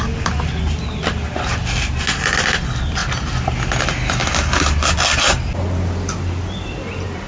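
Fresh banana leaves being sliced and torn against the fixed curved blade of a boti: a run of crisp, crackling cuts, thickest about two and four and a half seconds in, then dying away.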